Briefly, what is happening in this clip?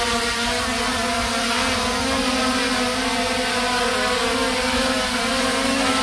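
DJI Mavic Air 2 quadcopter's propellers whining in a steady multi-tone hum with hiss as it comes down to land.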